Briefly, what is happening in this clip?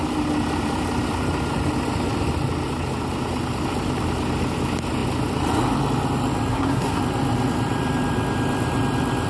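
Doosan Solar 500LC-V crawler excavator's diesel engine running steadily, an even drone with a steady hum.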